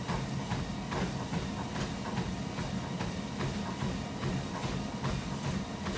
Sound effects > Other mechanisms, engines, machines
A person starting a treadmill and running on it. Recorded with iPhone internal mic.